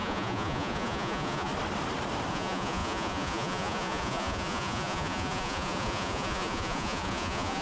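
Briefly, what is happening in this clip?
A small waterfall and mountain stream rushing down a sloping rock bed: a steady rush of water.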